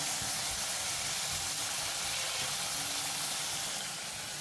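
Potato fingers deep-frying in hot oil in an iron kadai: a steady sizzle that softens a little near the end.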